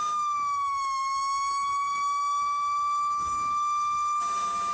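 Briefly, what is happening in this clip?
Fire engine siren holding one high, steady pitch.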